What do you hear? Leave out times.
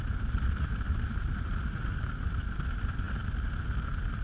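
Motorboat running at speed.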